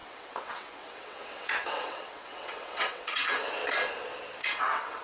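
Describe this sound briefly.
Metal hand tool working on a motorized-bike engine mount and frame hardware: a few faint ticks.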